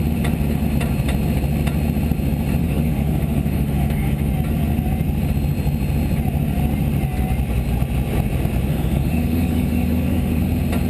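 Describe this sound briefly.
Formula Offroad buggy's engine heard from inside the cockpit, running at low revs while the car rolls slowly.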